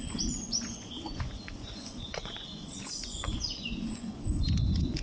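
Small birds chirping and calling: short high notes and quick downward-slurred whistles, over footsteps on a dirt path that grow louder near the end.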